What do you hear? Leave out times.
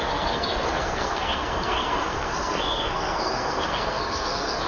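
Songbirds singing in a steady run of short chirps, trills and quick rising and falling notes, over a steady low background rumble.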